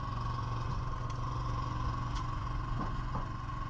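Boat engine running steadily with a constant low hum, with a few faint clicks over it.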